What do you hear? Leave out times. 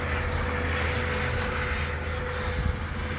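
A steady, distant engine drone with a low hum and a thin higher tone held throughout.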